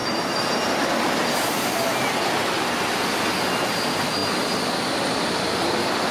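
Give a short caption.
Docklands Light Railway train pulling out of the platform: electric traction motor whine over the steady rumble of the wheels on the rails.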